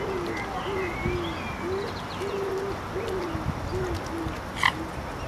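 A run of soft, low, hooting bird calls, about two a second, some bending up and down in pitch, with one sharp high chirp about four and a half seconds in.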